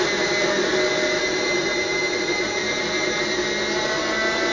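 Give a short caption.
Superkart's two-stroke engine running at racing speed, heard onboard.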